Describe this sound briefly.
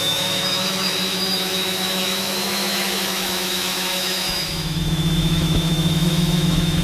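Multirotor drone's propellers running in flight: a steady high whine over a rushing hiss.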